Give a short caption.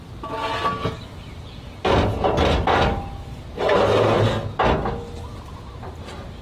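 An aluminum channel cross member being slid and set down on an aluminum flatbed frame: scraping of metal on metal and several sharp clanks as it is knocked into place, some with a short ring.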